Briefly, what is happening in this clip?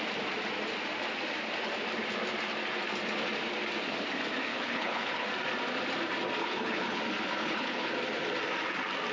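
An OO gauge model train running on the layout: a small model tank locomotive's motor and a rake of coaches rolling along the track, with light clicking of wheels over rail joints.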